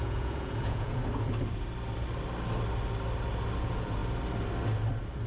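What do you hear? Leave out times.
Diesel engine of a Takeuchi TB035 compact excavator running steadily at working speed, heard from the operator's seat, as the boom and bucket dig dirt.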